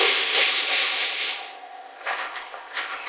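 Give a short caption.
Folded paper towel rubbing oil over the nonstick plate of an electric griddle.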